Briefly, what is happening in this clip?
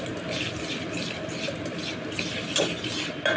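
Wire whisk beating a thick egg-and-flour batter in a stainless steel bowl, a steady wet swishing in quick strokes.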